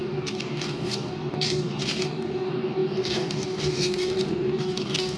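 Freshly baked cheese bread rolls crackling and squishing as they are squeezed and torn apart by hand, in short scattered crackles, over a steady low hum.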